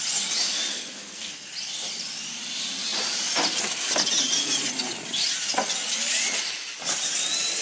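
Radio-controlled monster trucks racing: high motor whine rising and falling in pitch as they speed up and slow down, over a hiss of tyres on the floor, with a few sharp knocks.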